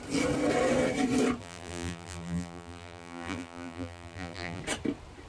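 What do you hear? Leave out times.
A cloth rubbing over the metal lid of an old toolbox, with soft scuffs and small knocks.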